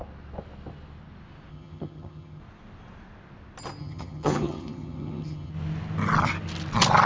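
Bulldog making rough, rasping growl-like noises about once a second, starting past the middle. A short falling whine comes just before them.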